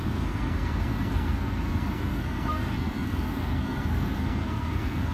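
Car engine idling, heard from inside the cabin as a steady low rumble.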